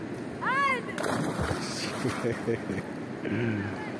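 A short shout that rises and falls in pitch, then about a second in a sharp splash as a child dives into a river, with water churning after it.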